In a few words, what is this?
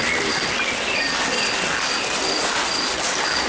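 cricket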